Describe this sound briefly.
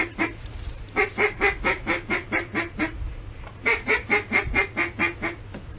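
Mallard duck call blown in a hen quacking sequence.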